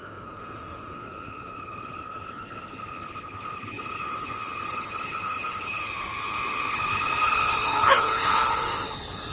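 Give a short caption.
DJI Neo quadcopter's motors and propellers whining in flight, the pitch rising and falling as the throttle changes.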